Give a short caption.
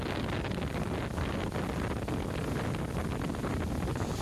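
A 90 hp Tohatsu outboard motor driving an aluminium jon boat at speed, with heavy wind on the microphone and water rushing past the hull.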